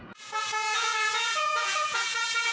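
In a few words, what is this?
bus horn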